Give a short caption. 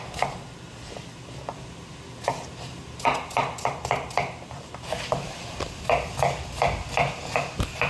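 A knife chopping peeled potatoes on a cutting board: sharp, separate cuts in uneven runs with short pauses.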